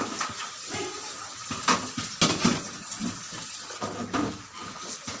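Water splashing and sloshing in uneven bursts, with a few sharp clinks among them.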